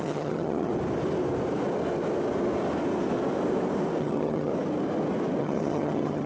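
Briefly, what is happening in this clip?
Inside a running 81-717/714.5A metro car: steady loud rumble of wheels and running gear on the track.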